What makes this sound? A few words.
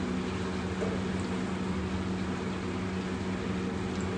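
pots and pans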